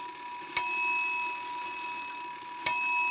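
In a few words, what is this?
bell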